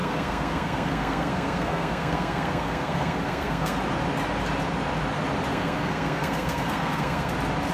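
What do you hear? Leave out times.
Paint spray booth ventilation fans running with a steady hum and rush of air.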